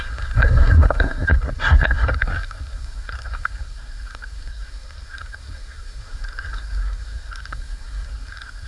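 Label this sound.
water splashing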